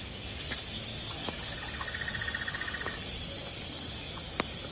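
Outdoor rainforest-like ambience in light drizzle: a steady hiss of light rain under high, steady insect chirring, with a rapid trill about two seconds in that lasts just over a second. A few sharp ticks are heard, the loudest near the end.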